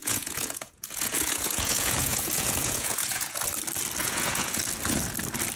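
Small zip-lock plastic bags of diamond-painting drills crinkling as they are pushed aside across the canvas's plastic cover film. It is a dense, continuous plastic crackle, after a short burst and a brief pause about a second in.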